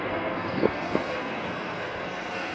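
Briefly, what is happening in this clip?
Boeing 777 freighter's GE90 turbofan engines on final approach.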